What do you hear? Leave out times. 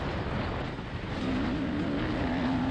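TM 300 two-stroke motocross bike engine revving up and down under hard riding on a dirt track.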